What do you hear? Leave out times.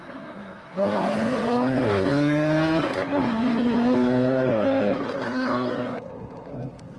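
BMW 130i rally car's 3.0-litre straight-six under hard throttle. The engine note repeatedly climbs through the revs and drops sharply at gear changes and lifts, with quick up-and-down dips as it slows and picks up again.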